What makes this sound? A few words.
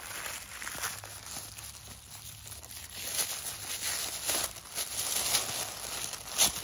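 tissue paper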